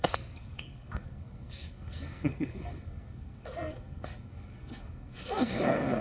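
A baby's small vocal sounds: a few short pitched noises, then a louder, breathy sound falling in pitch near the end, with a few sharp clicks in the first second or so.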